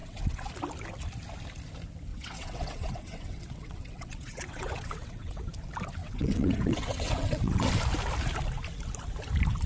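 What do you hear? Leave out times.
Shallow pond water splashing and sloshing irregularly as people wade through it, over a steady rumble of wind on the microphone.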